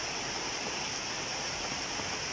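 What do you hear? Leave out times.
Steady rain falling on leaves, an even hiss.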